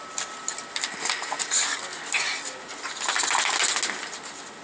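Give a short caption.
A Chihuahua puppy and a kitten play-fighting on a bed.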